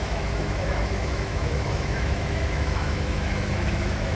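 Steady low mechanical hum over a rumble.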